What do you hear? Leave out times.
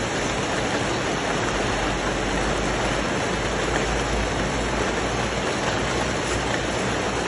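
Steady rain falling on dense rainforest foliage, blended with the rush of a rocky river below, one even wash of water sound without breaks.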